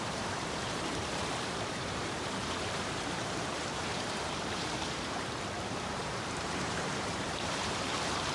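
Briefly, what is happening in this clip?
Fast-flowing stream rushing over rocks.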